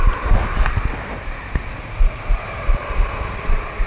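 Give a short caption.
Irregular light clicking of metal pincers bouncing against the GoPro's plastic housing as the angler casts, over a low wind rumble on the microphone.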